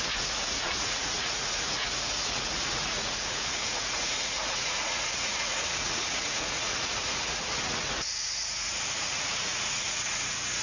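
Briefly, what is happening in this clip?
Pressure washer lance jetting high-pressure water onto sandstone paving: a steady hiss of spray with a steady low hum of the machine underneath.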